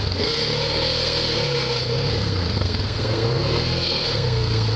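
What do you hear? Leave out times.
Honda XR600's single-cylinder four-stroke engine revving up and down as the dirt bike is ridden through a fast, shallow river.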